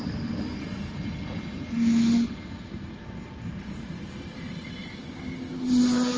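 Passenger train coaches rolling along the track as the train pulls away, a steady rumbling noise. About two seconds in comes a short loud hiss with a tone, and near the end a louder burst and a steady tone begin.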